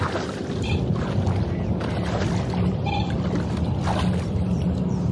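Shallow pond water splashing and sloshing as people wade through it, dragging a mosquito net to catch fish.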